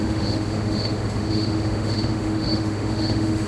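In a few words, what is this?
insect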